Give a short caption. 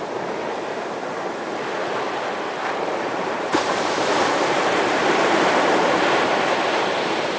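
A steady rushing noise, like surf or static, that slowly swells.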